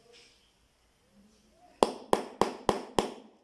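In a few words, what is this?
hammer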